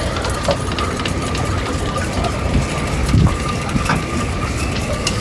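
Fishing reel being wound in against a hooked fish: a faint steady whirr from its gears with small clicks, and a soft knock about three and a half seconds in.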